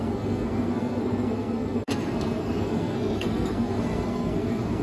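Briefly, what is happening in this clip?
A steady low mechanical drone.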